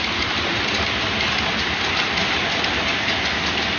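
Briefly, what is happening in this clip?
Model freight train, an electric locomotive hauling a string of wagons, rolling past on model track: a steady rolling hiss of small metal wheels on the rails with faint ticks at the rail joints.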